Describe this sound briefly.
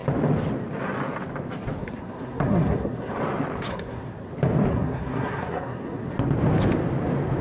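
Aerial firework shells bursting high overhead.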